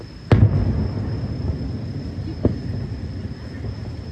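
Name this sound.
fireworks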